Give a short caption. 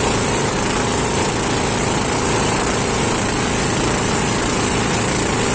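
Small wooden motorboat's engine running steadily at cruising speed, an even hum with no change in pitch.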